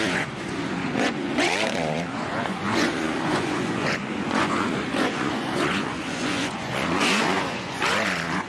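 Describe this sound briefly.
Motocross bike engines revving up and down as riders race past and go over jumps, the pitch rising and falling with each throttle change.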